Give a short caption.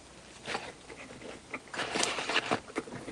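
A person chewing a mouthful of Big Mac close to the microphone.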